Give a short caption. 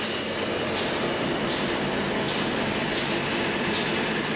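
Large multi-cylinder stationary engine of a gasification plant's generator set running with a loud, steady mechanical din.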